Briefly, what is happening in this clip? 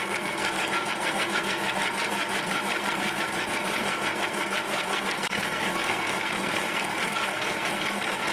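A small electric motor running steadily: a constant mechanical hum with a fast, fine buzz that does not change.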